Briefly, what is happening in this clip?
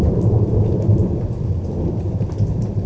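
Thunder rolling during a rainstorm.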